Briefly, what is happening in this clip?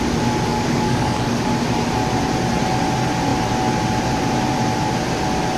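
Industrial cut-vegetable washing machine running: a steady rush of water and air with a constant machine whine and hum.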